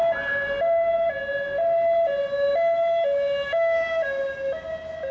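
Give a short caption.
Emergency vehicle sirens in traffic.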